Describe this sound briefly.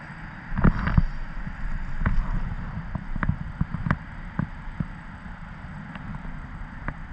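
Wind rumbling on the microphone while a small bluegill is reeled in and landed on a spinning rod.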